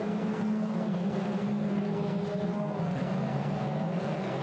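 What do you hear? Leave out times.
A field of four-cylinder dirt-track stock cars racing together, several engines running hard at once. Their overlapping engine notes rise and fall steadily as the pack circles the oval.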